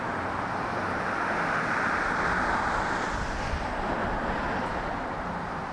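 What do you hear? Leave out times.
Road traffic: cars passing on a wide road, their tyre and engine noise swelling and fading one after another, with wind rumbling on the microphone.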